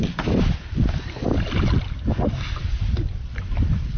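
Wind rumbling on the microphone, with splashing and a few sharp knocks as a hooked bass thrashes at the side of the boat and is lifted from the water.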